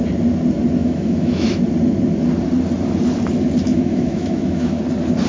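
Small gasoline engine running steadily with an even low hum, shortly after a cold start on choke; the engine is still cold.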